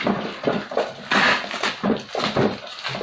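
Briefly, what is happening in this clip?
Cardboard box and its packing being handled: a run of irregular knocks, scrapes and rustles.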